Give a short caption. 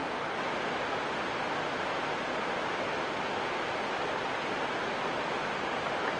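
Steady, even hiss with nothing else: the background noise of the studio audio track while the hosts are silent.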